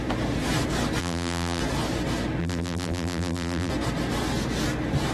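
Cloth rubbing across a chalkboard surface in repeated faint wiping strokes, erasing chalk.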